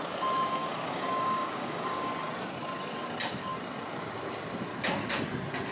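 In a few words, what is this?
reversing alarm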